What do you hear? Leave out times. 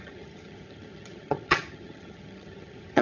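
Instant Pot's stainless steel lid being handled and washed in a stainless steel sink: scattered clinks and knocks of metal and plastic against the sink.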